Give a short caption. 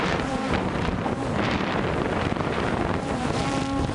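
Drone propellers and motors buzzing steadily, the pitch shifting up and down as it manoeuvres.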